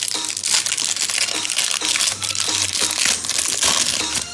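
Plastic wrapping of a trading-card hanger box crinkling and crackling as it is torn open and handled: a dense, continuous run of sharp crackles.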